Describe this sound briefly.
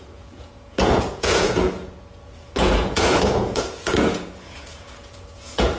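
Over-the-door mini basketball hoop being dunked on again and again.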